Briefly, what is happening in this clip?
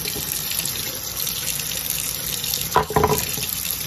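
Handling clicks and crinkles as a cardboard soap box is opened.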